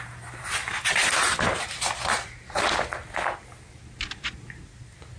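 Paper pages of an instruction booklet being turned and rustled, a string of noisy paper swishes over a few seconds, followed by a few light clicks.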